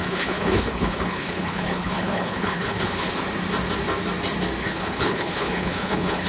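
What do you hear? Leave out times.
Sani-Tech 20 HP auger compactor running, its large screw auger turning through cardboard: a steady machine drone with a constant hum, a continual crackle of cardboard being caught and crushed, and a few sharper knocks.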